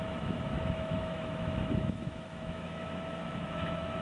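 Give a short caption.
New Holland tractor running steadily while pulling a Monosem eight-row maize planter, with a steady whine above the engine that dips slightly in pitch now and then.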